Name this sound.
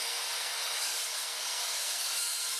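circular saw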